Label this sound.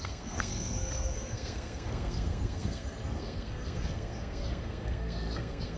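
footsteps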